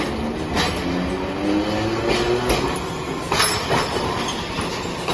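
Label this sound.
tram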